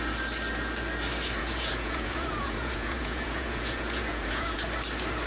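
Writing by hand on paper: a quick, irregular run of short scratchy pen strokes, over a steady low hum.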